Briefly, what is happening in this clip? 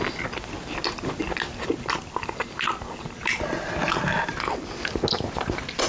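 Close-up biting and chewing of crispy tempura-battered fried chicken wings: irregular crunches of the fried batter with mouth chewing between them, a few crunches much sharper than the rest.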